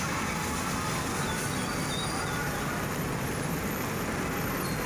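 Steady road traffic noise, an even rush with no distinct events.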